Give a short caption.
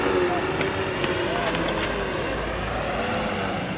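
Homemade quadcopter in a toy helicopter body flying, its four small propellers and motors giving a whirring hum whose pitch rises and falls as the throttle changes.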